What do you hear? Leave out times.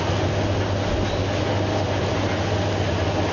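Steady, loud low hum of running machinery with an even background rush, unchanging throughout.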